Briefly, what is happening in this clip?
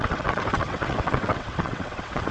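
Vehicle driving along a rough road: a steady rush of tyre and wind noise with a dense crackle.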